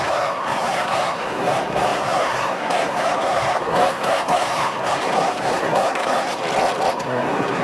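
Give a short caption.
Chainsaw revving up and down over and over.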